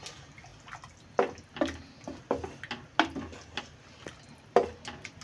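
Thick tomato gravy bubbling in an open pressure cooker on a low flame as it cooks down, with bubbles bursting in irregular plopping pops, a couple a second.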